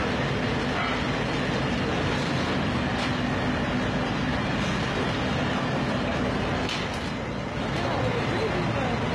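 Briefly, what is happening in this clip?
Steel re-rolling mill running while red-hot rebar rods are rolled: a loud, steady machinery din with a constant hum and scattered clanks.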